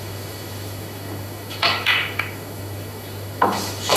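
Snooker shot on the pink: a sharp click as the cue tip strikes the cue ball, a louder click about a quarter second later as the cue ball hits the pink, then a lighter knock and, over a second later, another click as the balls run on. The pink is potted. Beneath it is a faint, steady low hum of the arena.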